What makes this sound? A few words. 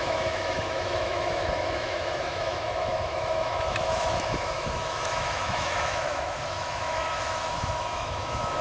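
jet engine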